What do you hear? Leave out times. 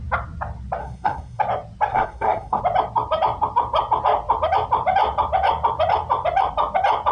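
Female chukar partridge calling.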